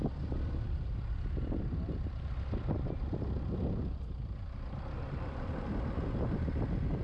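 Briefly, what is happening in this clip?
Car driving over a bumpy dirt and grass track: a steady low rumble from the engine and tyres, with many irregular thumps and knocks as the car rides over the ruts.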